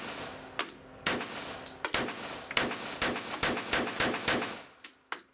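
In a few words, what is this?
pistol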